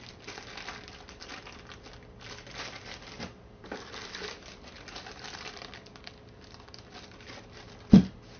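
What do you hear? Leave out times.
Unboxing by hand: plastic wrap and bubble wrap crinkling and rustling as they are pulled from a cardboard box, with cardboard flaps scraping and tapping.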